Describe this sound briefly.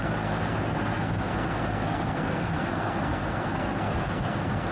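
Galaxy box fan running on its low setting: a steady rush of air over a motor hum, easing down a little as the blades slow from medium speed.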